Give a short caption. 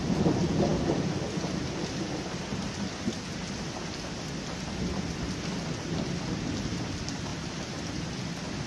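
Heavy rain falling steadily on paving, puddles and trees, with thunder rolling in long low rumbles.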